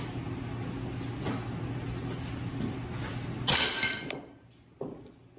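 A sledgehammer strikes a welded spring-steel axe head once about three and a half seconds in, with a sharp metal-on-metal clang and a brief ring. A duller knock follows about a second later. A steady low hum runs underneath until the strike.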